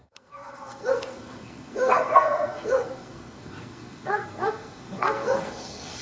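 Dogs barking repeatedly: about eight short barks in small clusters, some in quick pairs.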